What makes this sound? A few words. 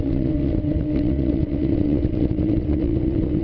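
outboard motor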